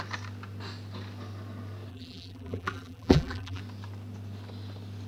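Plastic blister-carded Hot Wheels cars being handled and pulled from a cardboard case: light clicks and rustles, with one sharp knock about three seconds in, over a steady low hum.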